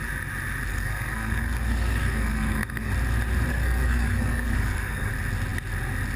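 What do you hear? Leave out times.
Motorized hang-glider trike's engine and propeller running steadily, with heavy wind on the microphone, during a low approach.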